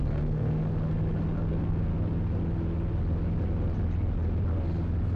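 Zetor 7011 tractor's four-cylinder diesel engine running steadily while driving, heard from inside the cab.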